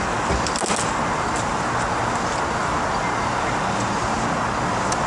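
Spigot being screwed by hand into the fitting of a 55-gallon plastic barrel: one sharp knock about a second in, then a few faint ticks, over steady background noise.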